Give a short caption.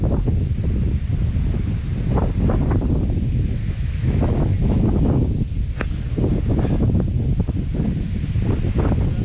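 Wind buffeting the microphone: a loud, steady low rumble with irregular gusts.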